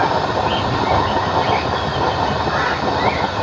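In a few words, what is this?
chicken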